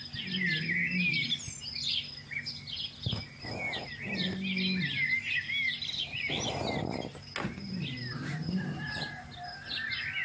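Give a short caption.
Many small birds chirping and twittering continuously and faintly.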